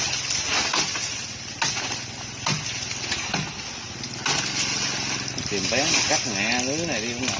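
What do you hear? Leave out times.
Twigs and dry brush snapping and crackling in sharp, irregular cracks as branches and bamboo debris are hauled and pulled apart by hand, over a steady high hiss.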